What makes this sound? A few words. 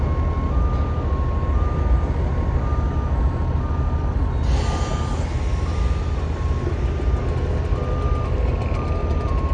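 backup alarm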